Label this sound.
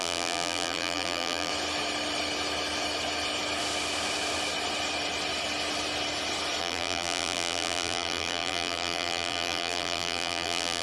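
CNC router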